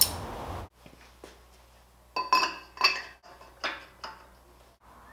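Clicks and a brief hiss as an air hose quick-connect coupler is pushed onto an air/hydraulic jack's inlet, then sharp metallic clinks as a steel tube is knocked into a tube bender's die and frame: a cluster of clinks about two and a half seconds in and a few more about a second later.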